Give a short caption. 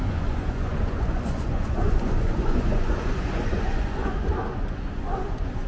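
City street traffic.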